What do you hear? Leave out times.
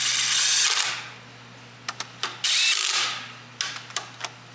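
Cordless impact wrench running engine support bracket bolts down in repeated bursts.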